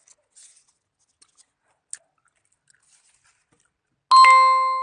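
A single loud, bright chime rings out about four seconds in and fades away over a second or so. Before it there are only faint rustles and small clicks of hands among the vine leaves and grapes.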